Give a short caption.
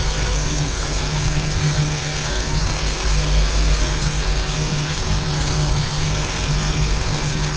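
Steady, loud low hum under an even hiss, with a high steady whine above: the noise of a blank soundtrack on a newsreel that was filmed without sound.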